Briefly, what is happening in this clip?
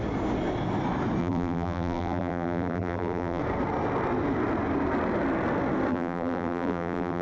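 Steady, loud jet aircraft noise: a dense, even rumble with no distinct tones.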